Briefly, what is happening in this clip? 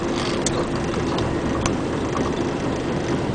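Komatsu WA470 wheel loader's six-cylinder diesel engine running steadily at work.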